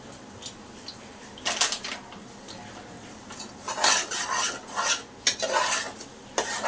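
A ladle clinking and scraping against the pressure cooker pot as a thick onion-tomato masala is stirred while it fries. There are a couple of brief clinks about two seconds in, then a run of quick scraping strokes from about four seconds on.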